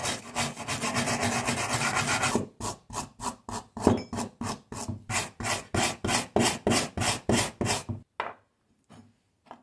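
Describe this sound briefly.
Steel wire brush scrubbed by hand against the rusty metal parts of an old hand drill.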